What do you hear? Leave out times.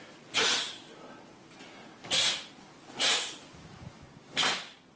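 Sharp, hissing breaths out through the teeth, one with each technique of a taekwondo pattern done at full speed.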